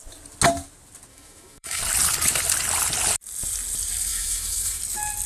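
Water splashing and sloshing in a steel bowl as hands wash peeled yellow cucumber pieces, with a sharp ringing knock about half a second in. Near the end a few short, evenly repeated tones come in over it.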